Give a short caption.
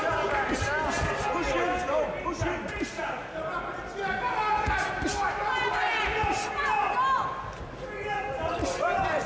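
Boxing-hall atmosphere: many voices from the crowd and corners shouting over one another, with scattered sharp thuds from the ring throughout.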